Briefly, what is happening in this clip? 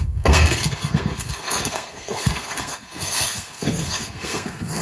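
Log rounds being handled.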